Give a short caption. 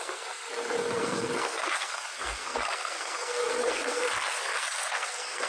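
Kawasaki ZX-25R's 250 cc inline-four engine running on the move, with a high exhaust note under a steady rushing hiss of wind and road noise and a few short crackles.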